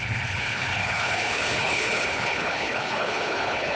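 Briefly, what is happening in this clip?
ED160 (Stadler FLIRT) electric multiple unit rolling along the platform as it pulls in to its final stop.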